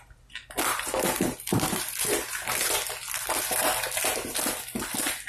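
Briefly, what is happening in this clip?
Scissors snipping and slicing through packing tape on a taped cardboard box, mixed with the crinkle and scrape of the tape and cardboard as the box is handled and turned. The sounds come in irregular rustling bursts and short clicks.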